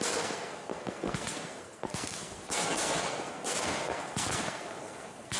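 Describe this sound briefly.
Aerial fireworks bursting overhead in quick succession, bang after bang.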